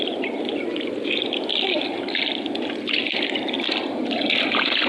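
Shallow seawater trickling and lapping over an exposed reef flat at low tide, with small irregular splashy ticks of feet on the wet ground.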